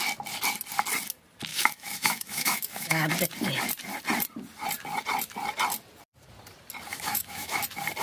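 Stone grinder (sil-batta) rubbing back and forth over a flat stone slab, crushing mustard seeds and green chilli into a wet paste in a run of scraping strokes, with two short pauses.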